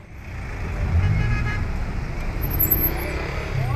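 Road traffic on a busy city street: a low rumble of vehicle engines swells about half a second in and then holds steady.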